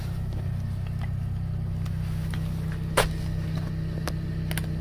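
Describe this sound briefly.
A steady low mechanical hum of running machinery, with a few brief clicks and taps scattered through it.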